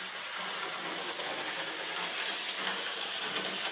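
Small OO gauge model locomotive running at full speed: a steady whir from its small electric motor and wheels running on the rails.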